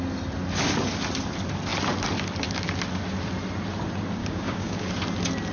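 Large Caterpillar crawler excavator's diesel engine running steadily while it digs, with a crackling clatter of earth and rocks about half a second in and scattered knocks over the next couple of seconds. A short loud beep starts at the very end.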